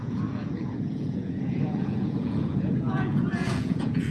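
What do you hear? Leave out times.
Steady low rumble of amusement ride cars running on steel track.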